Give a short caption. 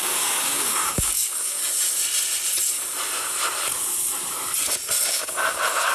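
Can of compressed air spraying into a Mac Pro tower's case to blow out dust.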